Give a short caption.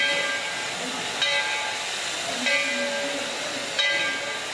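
Steam locomotive No. 12, a narrow-gauge 4-6-0, standing with steam hissing steadily.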